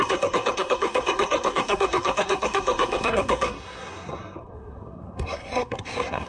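1999 Honda Civic 1.6-litre SOHC VTEC four-cylinder cranking on the starter motor in a fast, even beat for about four seconds without catching, then stopping: a crank-no-start with no spark from the ignition coil. A few faint clicks and one short sharp knock follow near the end.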